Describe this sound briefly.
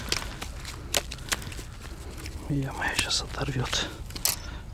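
Handling noises from a fish being landed and unhooked in a landing net.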